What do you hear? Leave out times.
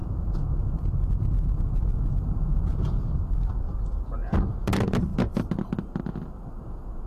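Steady low rumble of a car's engine and road noise inside the cabin.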